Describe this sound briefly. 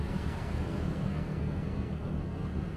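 Motorcycle engine running steadily at cruising speed from the rider's point of view, a continuous low hum over road and traffic noise.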